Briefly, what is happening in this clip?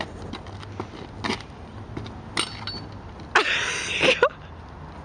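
Scattered metallic clinks and knocks as a rusted-on car wheel is tugged and rocked by hand on its hub, a few with a brief high ring.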